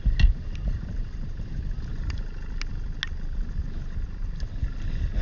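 Small skiff under way on open water: a steady low rumble, with a few sharp taps and a burst of clatter as the fishing rod is handled near the end.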